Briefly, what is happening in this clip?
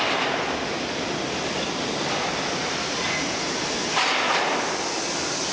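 R-68 subway train pulling into an underground station and coming to a stop: a steady rumble of wheels on rail with a few sharp knocks.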